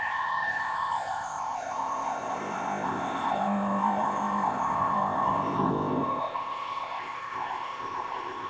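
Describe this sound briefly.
Fire department aerial tower truck's sirens.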